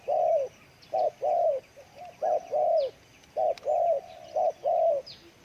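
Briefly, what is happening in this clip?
Spotted doves cooing hard.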